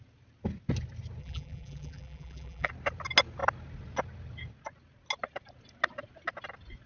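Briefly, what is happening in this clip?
Scattered light taps and clicks of hands working soft dough and setting shaped cheese poğaça pastries on a tray.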